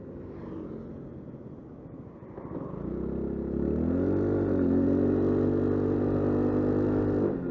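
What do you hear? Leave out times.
Honda SH 350 scooter's single-cylinder engine at a light cruise.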